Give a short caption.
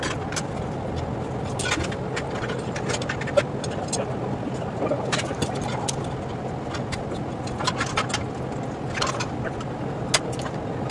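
Scattered clicks and clanks of steel clamps and frame-rail pieces being handled.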